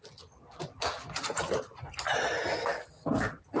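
After about a second of near silence, a man breathes out hard and noisily after a drink from a water bottle, with clicks and rustling close to the microphone and a louder burst near the end.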